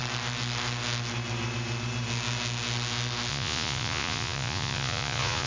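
Tarot T960 hexacopter's six electric motors and propellers hovering low, a steady hum with a slight waver in level as it holds position.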